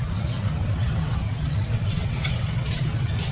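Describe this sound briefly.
Forest insects: a steady high-pitched insect drone.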